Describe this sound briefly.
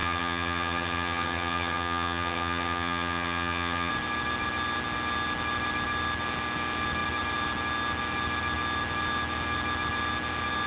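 Steady drone of a Piper Cherokee's engine and propeller in cruise flight, heard inside the cabin, with several high whining tones held steady over it.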